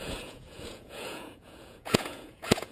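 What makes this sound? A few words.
airsoft gun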